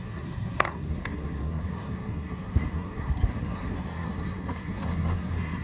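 Ride noise on a Poma high-speed quad chairlift heard from the chair: a steady low rumble of the haul rope and moving chair, a little louder near the end as the chair nears a lift tower. Two short clicks about half a second in.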